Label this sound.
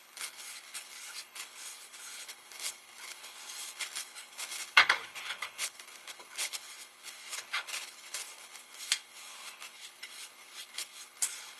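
scrubbing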